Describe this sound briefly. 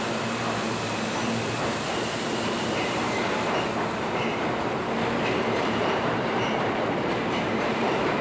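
New York City Subway R160 train pulling out of the station, its wheels clattering over the rail joints as the cars run past.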